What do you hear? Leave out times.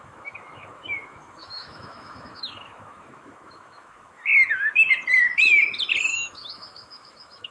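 Songbirds singing.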